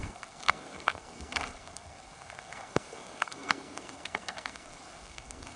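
Plastic wood-pigeon shell decoys being unstacked and set out on straw stubble: irregular light clicks and rustles of the plastic shells and dry straw, about a dozen scattered clicks.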